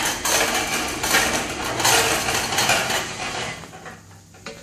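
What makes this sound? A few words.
engine crane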